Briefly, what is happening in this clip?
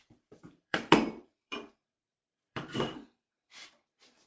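A string of short knocks and clatters of cat food bowls and a serving tray being handled and set down on the floor, a few of them with a brief ring.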